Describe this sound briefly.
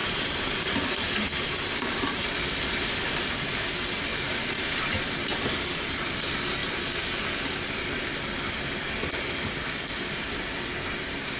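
Chicken breasts sizzling as they sear in the Instant Pot on sauté, a steady sizzle with scattered pops.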